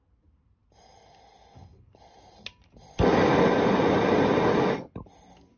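Handheld gas soldering torch: a faint gas hiss, a click a little before two and a half seconds in, then a sudden loud rush of flame heating a copper refrigerant line joint for soldering. The flame runs for about two seconds and cuts off, leaving a faint hiss.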